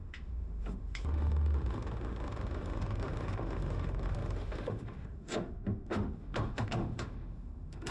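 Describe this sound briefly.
Metal clicks and clanks of a trailer hitch being coupled: the Fulton jockey wheel crank is wound to lower the coupling onto the car's tow ball.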